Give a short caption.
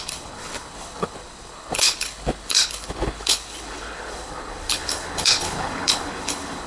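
Pruning shears cutting twigs and new shoots on a Chinese elm bonsai.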